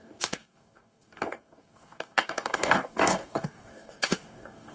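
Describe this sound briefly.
Pneumatic brad nailer firing nails into a wooden frame.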